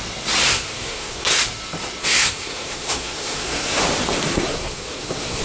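Tabi-socked feet stepping onto tatami, then three hissing swishes about a second apart as the feet slide across the mats. Cloth rustling as a hakama is gathered, then the loudest sound: a dull thump near the end as the wearer kneels onto the mat.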